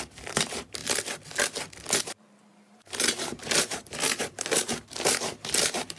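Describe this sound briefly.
Slime being squeezed and kneaded by hand: a dense run of wet crackling and popping clicks.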